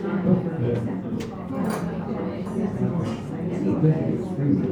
Hotel Restaurant, Aldeburgh, UK
Voices and random ambient sounds in a nice hotel restaurant during a busy lunchtime. Rather muffled sound due to my recorder and rucksack being laid on the floor by the window which seems to have emphasised the low frequencies. I applied a little low cut to help but not very successfully.
MixPre 6 II and two Sennheiser MKH 8020s